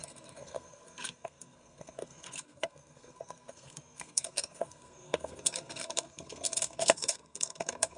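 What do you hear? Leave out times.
Small metal parts and tools clicking and clinking against the soldering station's metal housing as it is put back together.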